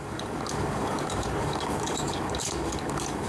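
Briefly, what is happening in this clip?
Irregular clicks and light metallic rattles of a small screw and tool being handled and worked against a tricycle's metal and plastic frame, over a steady background rush.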